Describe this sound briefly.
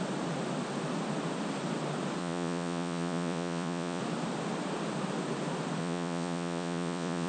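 A steady, even hiss.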